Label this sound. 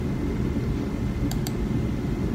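computer mouse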